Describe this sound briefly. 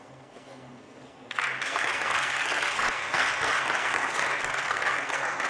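Audience applauding.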